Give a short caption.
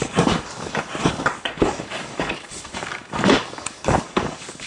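Irregular knocks and thuds of an inflatable boat's floor sections being pushed into place and butted together, with the boat's fabric rustling between them.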